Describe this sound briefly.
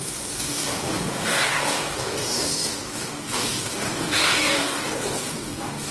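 Automatic snack packaging line running: a multihead weigher feeding a vertical form-fill-seal bagging machine.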